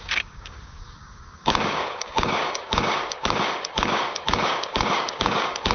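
Ten rapid shots from a Glock 17 Gen 5 9mm pistol, each with a short echo. The first comes about one and a half seconds in, after the draw from the holster. The rest follow at about two a second, coming a little faster toward the end.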